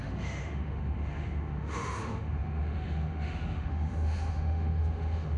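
A woman breathing hard after a run, gasping in and out about once a second as she recovers, over a steady low rumble.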